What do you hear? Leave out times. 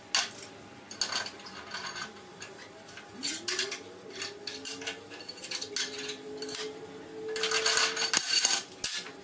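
Metallic clinks and knocks of a homemade steel T-handle screw clamp being handled and clamped onto a steel welding table and square steel tube.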